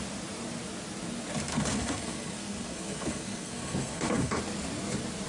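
A chinchilla scrambling and hopping over wooden and cork surfaces. Its claws and feet make faint clicks and scratchy knocks in three short clusters, the loudest about three and a half seconds in.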